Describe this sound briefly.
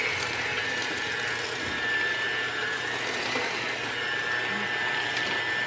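Electric hand mixer beating thick cookie dough in a stainless steel bowl.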